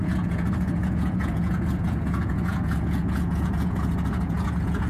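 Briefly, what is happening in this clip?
Drag car's dual four-barrel carbureted engine idling steadily while its carburetors are tuned.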